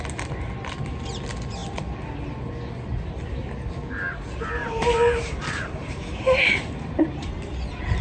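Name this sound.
crow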